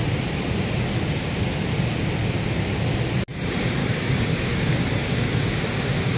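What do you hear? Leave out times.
Rushing water of a shallow rocky river and small cascade, a loud steady noise.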